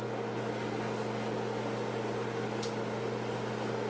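Steady electric motor hum with an even hiss over it, unchanging throughout; a faint short tick about three seconds in.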